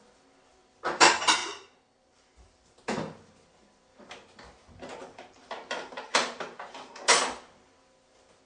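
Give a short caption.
Crockery, cutlery and a steel pot lid clinking and clattering in separate bursts.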